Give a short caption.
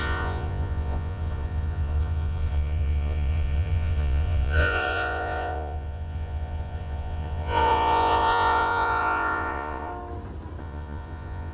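Diesel freight locomotive's air horn sounding for a grade crossing in three blasts.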